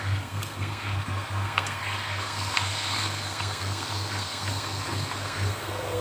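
A wheat-flour pakwan deep-frying in hot oil in a frying pan, giving a steady sizzle, with a few light taps of a wooden spatula against the pan. A short pitched sound comes in near the end.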